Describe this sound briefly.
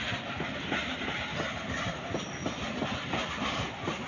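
Open-top freight wagons of a goods train rolling past close by: a steady wheel-on-rail noise with a rapid, continuous clatter of wheels over the rail joints.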